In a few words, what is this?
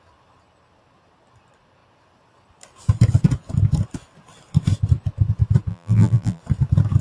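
keyboard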